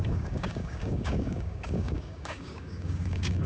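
Irregular knocks and clicks of handling and footsteps, over a low rumble of wind on the microphone.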